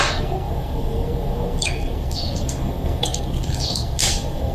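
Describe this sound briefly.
Close-miked eating sounds: cooked crab shell being pulled apart by hand with small wet clicks and cracks, and chewing.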